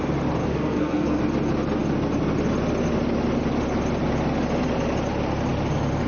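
Engine of a double-decker bus running close by, a steady low hum over road noise.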